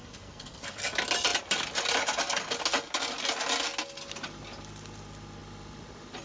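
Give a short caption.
A mini digger's engine running steadily, with three spells of loud crunching and cracking as the hydraulic pulveriser's jaws crush concrete.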